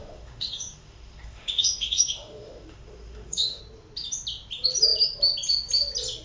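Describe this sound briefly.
Six-month-old goldfinch hybrid singing: separate bursts of sharp, high twittering notes.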